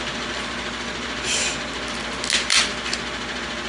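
King crab leg shell cracking as it is broken apart by hand: two sharp snaps about a quarter-second apart just past the middle, followed by a faint tick, over quiet room tone.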